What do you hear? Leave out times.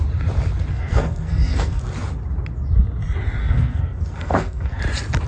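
Scattered knocks and clicks as a horse trailer's wood-clad rear door is swung open and held against its hinges, over a steady low rumble.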